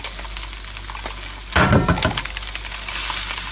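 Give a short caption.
Oil sizzling and crackling around bread cubes frying in a pan, with many small pops.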